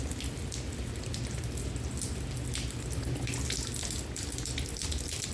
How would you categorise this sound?
Sound effects > Natural elements and explosions